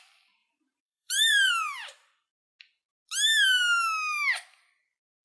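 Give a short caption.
Young ginger kitten meowing over and over.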